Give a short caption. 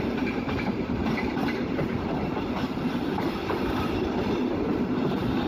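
Wheels of a slow-moving passenger train rumbling on a curve, clicking over rail joints and points, heard close from a carriage window.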